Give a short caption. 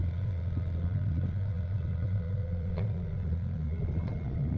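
Mini excavator's diesel engine running hard under hydraulic load as the machine works its boom and bucket to pull itself out of deep mud.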